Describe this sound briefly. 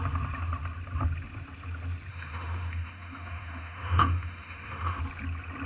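Farr 40 racing yacht under way at sea, with a steady low rumble of the boat moving through the water.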